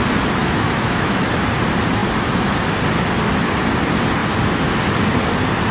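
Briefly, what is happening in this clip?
Fast whitewater mountain river rushing over rocks: a steady, even, full-range noise of churning water.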